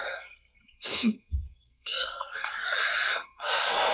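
A woman crying: a sharp sniff about a second in, then long, shaky, breathy sobs.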